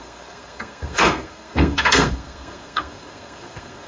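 Chevelle hood being unlatched and raised: a sharp metal clunk about a second in, two or three more clunks close together around two seconds, then a couple of light clicks.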